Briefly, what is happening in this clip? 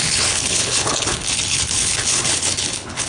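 Crinkling and rustling of protective packing wrap being pulled off a new handbag's handle and strap, a steady run of irregular small crackles.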